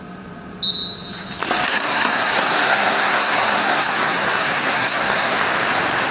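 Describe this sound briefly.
A packed football stadium's crowd holds a hushed minute's silence over a faint steady hum.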